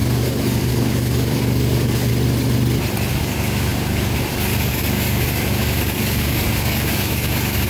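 An engine running steadily. Its note changes about three seconds in, and a hiss rises over it a little after five seconds.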